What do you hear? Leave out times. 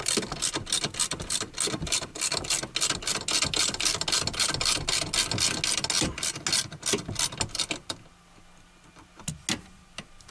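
Hand ratchet wrench clicking as screws under a truck's rear seat are backed out.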